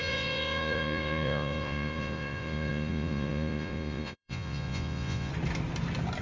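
A steady, high pitched tone with several overtones fades out about two and a half seconds in. After a brief break, metal tongs and a spoon click against a flat iron griddle over a steady low rumble.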